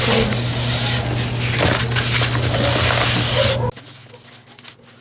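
Hands sliding and rubbing over a large sheet of paper on a tabletop, a rustling, scraping noise over a steady low hum. Both cut off suddenly about four seconds in.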